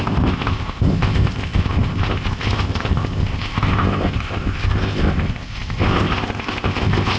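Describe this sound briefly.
Mountain bike riding fast down a dirt trail: wind rushing over the bike-mounted camera's microphone, with tyre rumble and the frame and parts rattling and knocking over rough ground.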